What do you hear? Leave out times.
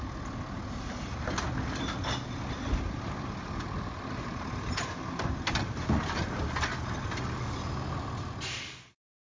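Garbage truck's automated side-loader arm gripping, lifting and dumping wheeled recycling carts and setting them down, with the truck's diesel engine running and several sharp knocks and bangs of plastic carts against the arm and hopper.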